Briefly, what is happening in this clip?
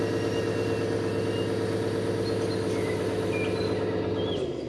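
Radio-controlled FAW model dump truck running: a steady electric motor and gear hum with a whine, with small birds chirping.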